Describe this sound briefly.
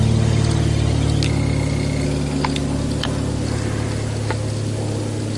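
A steady low machine hum with a few light clicks.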